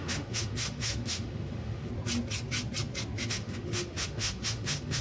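Raw potato being grated on a handheld flat metal grater. Rapid, rhythmic rasping strokes come at about five or six a second, with a short break about a second in.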